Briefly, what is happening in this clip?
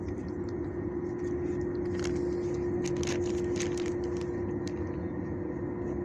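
A steady machine-like hum holding one constant tone, with short crinkles and rustles now and then from a clear plastic zip-top treat bag being handled.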